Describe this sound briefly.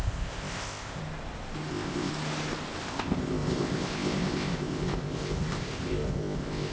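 Patrol boat running at speed: steady engine drone under rushing water and spray, with wind buffeting the microphone.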